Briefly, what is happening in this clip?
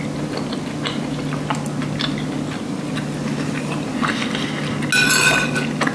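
Close-miked chewing of curried rice and vegetables, broken by several sharp clinks and scrapes of cutlery on the plate.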